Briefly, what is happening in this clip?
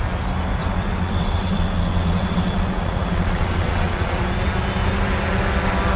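Small electric quadcopter's motors and propellers running in flight.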